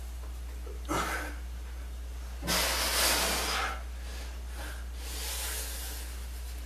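A man breathing hard under the load of dumbbell squats: a short sharp exhale about a second in, then a long, loud exhale as he drives up out of the squat, followed by softer breaths. A steady low hum runs underneath.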